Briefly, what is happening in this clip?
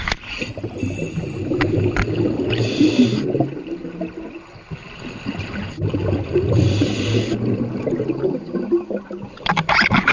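Scuba diver breathing through a regulator underwater: a short hiss on each inhale.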